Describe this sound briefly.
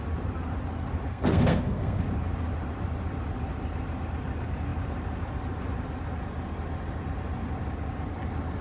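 Tractor diesel engine idling steadily.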